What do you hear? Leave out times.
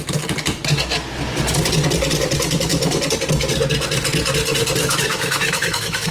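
Hand scraper being worked in quick scratchy strokes along the edge of a kitchen worktop's hob cutout, scraping off old residue and debris.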